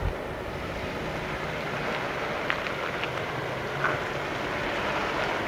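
Jeep Wrangler JK Rubicon crawling slowly over rock, its engine running low and steady under a steady hiss, with a few faint clicks midway.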